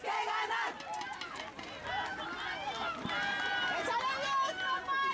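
Crowd of high-pitched voices chanting and shouting encouragement, "¡tenemos que ganar!" ('we have to win'), which breaks up after about a second into mixed overlapping shouts that grow louder near the end.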